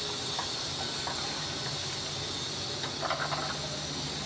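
Steady hiss of a pan of moong dal boiling hard on the stove as its water is reduced, with a low steady hum beneath.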